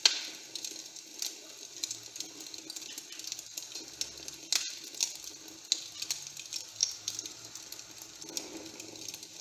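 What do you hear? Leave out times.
Wood fire crackling in a fireplace: irregular sharp pops and snaps over a steady hiss.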